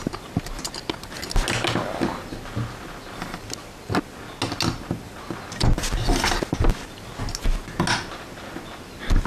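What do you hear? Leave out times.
Plastic LEGO bricks being handled with metal tweezers and pressed together on a tabletop: irregular small clicks, taps and rattles, with a few louder knocks.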